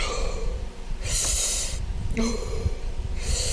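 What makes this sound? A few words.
breathing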